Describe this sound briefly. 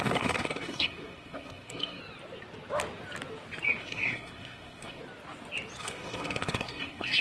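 A sparrow bathing in a shallow tub of water.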